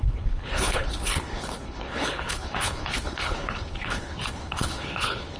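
Bear Grylls knife whittling a green stick: an irregular run of short, crisp cuts and scrapes of the blade against the wood.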